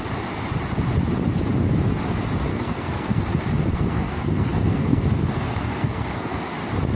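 Two small river waterfalls pouring over rocks into a pool: a steady, full rush of falling water.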